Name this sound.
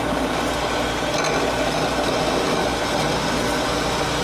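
milling machine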